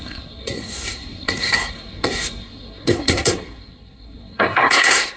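Metal ladle scraping and clinking against a large stainless steel pot as cheese curds are scooped out of the whey. A run of separate knocks and scrapes, louder and denser near the end.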